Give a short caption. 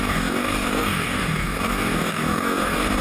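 2006 Yamaha YZ250F's four-stroke single-cylinder engine under way on a dirt trail, its pitch rising and falling with throttle and gear changes, over a constant hiss of wind and trail noise.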